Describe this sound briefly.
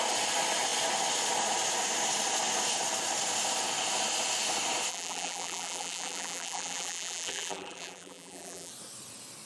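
Handheld plasma torch cutting 1/8-inch (11-gauge) steel plate.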